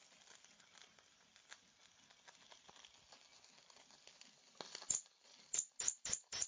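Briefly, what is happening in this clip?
Mamod model steam engine.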